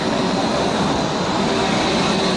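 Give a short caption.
Crotram TMK 2200 low-floor tram passing slowly at close range: a steady rumble of wheels on rails, with a thin, steady high whine above it.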